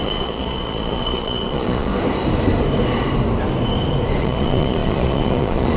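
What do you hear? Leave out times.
New York City subway train pulling away and running into a curving tunnel, heard from inside the front car, its running noise growing louder as it picks up speed.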